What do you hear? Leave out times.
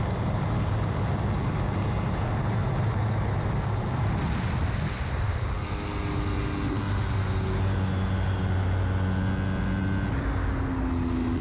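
Kawasaki Ninja 300's parallel-twin engine running hard on a track lap, heard from on board under heavy wind rush on the camera microphone.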